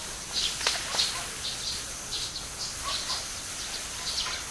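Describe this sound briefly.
Outdoor ambience of birds chirping in quick, repeated calls over a steady high insect-like drone.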